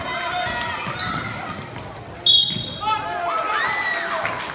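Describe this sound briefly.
Live junior high basketball play on a hardwood gym floor: the ball dribbling with repeated sharp bounces, mixed with shouts and chatter from players, coaches and spectators, echoing in the large gym.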